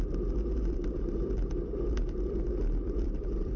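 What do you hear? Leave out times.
Steady rumble of wind buffeting the microphone and bicycle tyres rolling on asphalt during a ride, with a few faint ticks.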